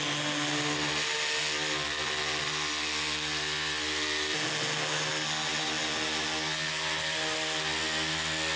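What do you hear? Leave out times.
Parkside PKGA 20-Li C2 cordless multi-tool with its detail-sander attachment running while sanding a wooden board: a steady motor hum with the hiss of sandpaper on wood.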